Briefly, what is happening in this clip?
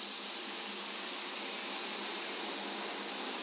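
Paint booth air and fans rushing steadily. Over them.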